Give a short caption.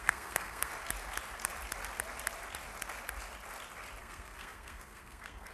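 Audience applauding.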